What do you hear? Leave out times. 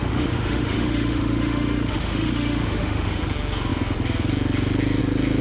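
KTM enduro dirt bike engine running on a trail ride, its pitch rising and falling as the throttle is opened and closed.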